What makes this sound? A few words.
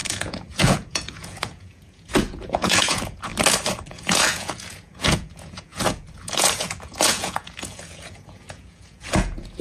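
slime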